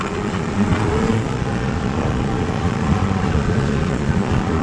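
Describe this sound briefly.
Two-stroke snowmobile engine heard from the rider's seat, revving up and easing off several times as the sled runs along the trail. A steady rushing noise runs underneath.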